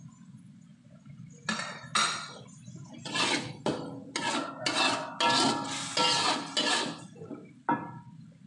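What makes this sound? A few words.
spatula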